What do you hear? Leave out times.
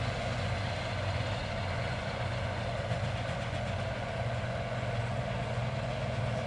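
Bizon Z056 combine harvester running while harvesting grain: a steady diesel engine drone under a dense rattle of working machinery, slowly growing a little quieter as the combine moves away.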